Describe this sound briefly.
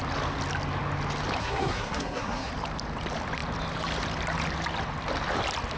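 Lake water sloshing and splashing right at a camera held at the surface.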